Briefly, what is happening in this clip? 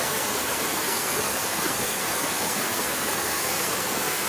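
Mountain stream in spate after heavy rain, its water rushing fast and steadily with no let-up.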